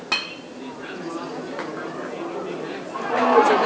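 A metal baseball bat strikes a pitched ball with a sharp ping about a third of a second in. Crowd chatter in the stands follows and grows louder in the last second.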